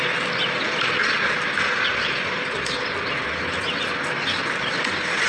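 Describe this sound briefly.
Outdoor city-park ambience: a steady hum of distant traffic.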